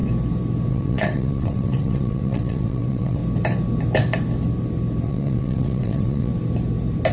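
Small metallic clicks and ticks, scattered and irregular, as a dimple pick works the pins of a Mul-T-Lock Interactive+ dimple lock cylinder under tension. The sharpest click comes about a second in, a few come close together near the middle, and one comes near the end, over a steady low hum.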